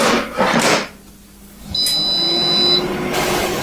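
Tefal Easy Fry hot-air fryer: its basket drawer is slid back in and knocks shut, then the fryer gives a high beep of about a second as cooking resumes. After the beep its fan starts up with a steady whir.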